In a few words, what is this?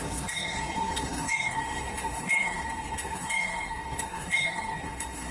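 locomotive bell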